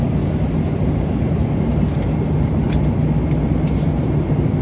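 Airliner cabin noise in flight: a steady low rumble of engines and rushing air, with a constant low hum underneath.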